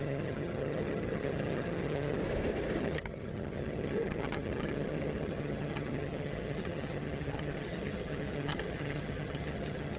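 Rental go-kart's small engine running, heard from the kart itself, dropping in level about three seconds in as the kart comes off the track and rolls slowly down the pit lane.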